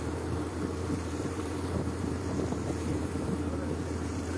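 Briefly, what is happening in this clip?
Muddy water and gravel gushing steadily out of a water well's casing pipe, with a steady low machine drone underneath.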